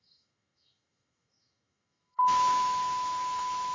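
Dead silence, then about two and a half seconds in a TV static transition effect cuts in suddenly: loud white-noise hiss with a steady high beep like a test tone, loudest at its onset and settling slightly.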